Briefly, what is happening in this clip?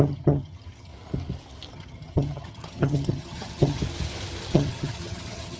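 A wood fire being lit in a smoker's firebox: irregular knocks and thumps.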